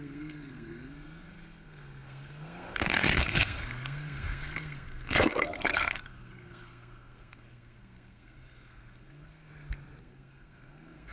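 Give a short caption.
Jet ski engine running, its pitch rising and falling as it carves around.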